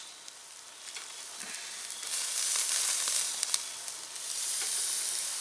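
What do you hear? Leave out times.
Flat iron steak sizzling as it sears on a wire grill grate over hot coals.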